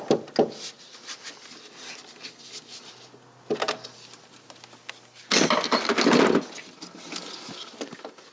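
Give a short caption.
Handheld cordless power tool spinning off the nut that holds the positive battery cable on a starter motor.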